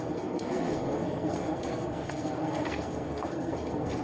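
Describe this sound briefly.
Kitchen utensils and dishes clinking: a handful of sharp, separate clinks.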